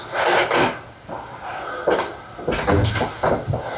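A few short knocks and clunks, the two loudest close together about half a second in, then several softer ones.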